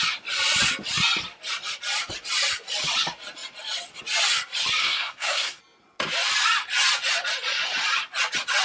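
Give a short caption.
Steel drywall taping knife scraping over screw heads coated with dried Durabond setting compound, to knock off any bubbles before the next coat. It is a run of short rasping strokes one after another.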